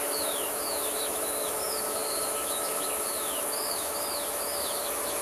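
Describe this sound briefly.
Distant jet engines of a taxiing Boeing 757-300 humming steadily at idle, heard under birdsong of many quick falling chirps and a steady high insect buzz from the grass.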